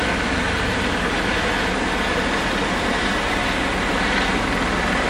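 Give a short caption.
Police helicopter circling overhead: a steady, loud drone of rotor and engine.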